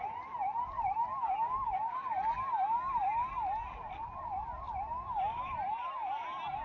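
Vehicle siren sounding a fast yelp, its pitch sweeping up and down about three times a second without a break.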